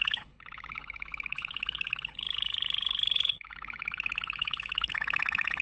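Domestic canary singing a string of rapid rolling trills, each phrase a fast run of repeated notes held for about a second before it switches to another pitch and speed, with brief pauses about half a second in and at about three and a half seconds.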